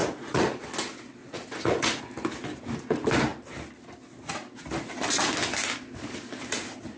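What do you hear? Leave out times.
A cardboard shipping box being pulled open by hand, its taped flaps tearing apart, with scraping, crackling and rustling of cardboard and packing in irregular bursts.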